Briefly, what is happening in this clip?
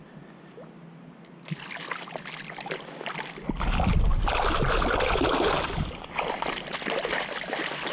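Lake water splashing and sloshing in irregular bursts as a fish moves in a landing net held at the surface and gloved hands work in the water beside it.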